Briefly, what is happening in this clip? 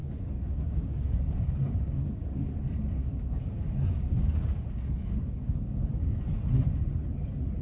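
Railway carriage running along the track with a steady low rumble, heard from on board a steam-hauled train.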